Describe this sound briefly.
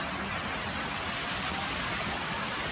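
Steady hiss of noise without speech, even in level throughout.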